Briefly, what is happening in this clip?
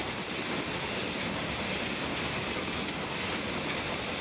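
A diesel-hauled coal train passing close by. The locomotive comes first.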